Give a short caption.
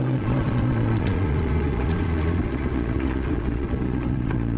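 Motorcycle engine running while the bike is ridden along a rough dirt trail.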